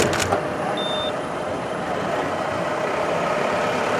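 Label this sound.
car engine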